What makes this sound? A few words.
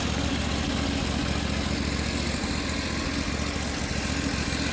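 sawmill engine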